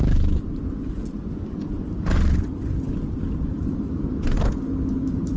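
Three short whirring wing flutters about two seconds apart: great tits flying in to and off a pile of sunflower seeds. A steady low hum runs underneath.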